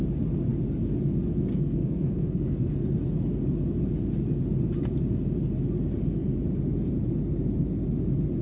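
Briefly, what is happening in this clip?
Steady low rumble of a jet airliner's cabin noise heard from a window seat during descent, with a few faint ticks scattered through it.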